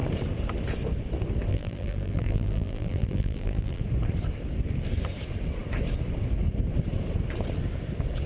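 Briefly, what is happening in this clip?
Steady wind rush and buffeting on a helmet-mounted camera's microphone as a short-track speed skater skates laps at speed.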